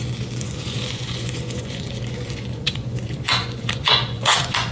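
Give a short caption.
Slime being pressed and squished by fingers in a plastic jar, giving sharp wet clicks and pops.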